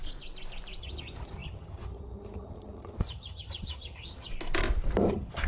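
A small songbird singing two short songs, each a quick run of chirping notes that falls slightly in pitch, the second about three seconds after the first.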